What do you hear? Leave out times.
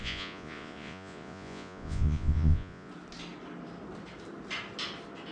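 Scattered clicks, knocks and scrapes of network equipment being handled and slid into a metal server rack.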